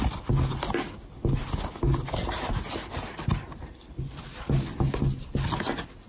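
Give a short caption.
Rustling of yarn and soft, irregular clicks of a metal crochet hook as single crochet stitches are worked by hand, close to the microphone.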